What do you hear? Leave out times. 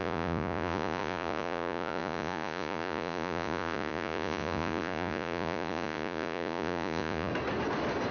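CN freight train of tank cars rolling past at close range, with a steady loud noise of steel wheels running on the rails.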